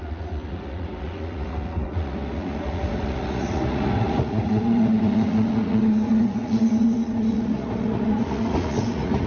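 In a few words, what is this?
passenger train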